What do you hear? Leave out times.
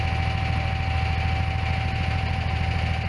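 Boat engine running steadily, heard from on board: a low drone with a constant thin whine above it.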